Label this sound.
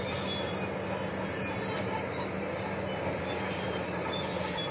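wildfire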